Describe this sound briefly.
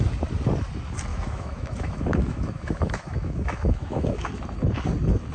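Footsteps crunching on a dry, rutted dirt track, a steady run of irregular knocks.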